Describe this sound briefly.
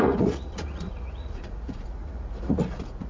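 Polaris Ranger UTV dump bed being tipped up by hand, with a few knocks as it rises.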